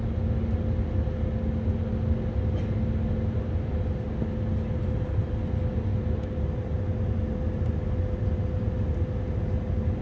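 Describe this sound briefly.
Airbus A319-132 cabin noise from a window seat over the wing: its IAE V2500 turbofan engines and the slipstream running steadily during the climb, a constant low rumble with a steady hum laid over it.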